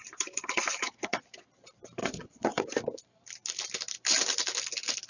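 Hands handling small cardboard trading-card boxes and a card in a plastic holder: a string of clicks, taps and rustles, with a louder scraping rustle about three and a half seconds in.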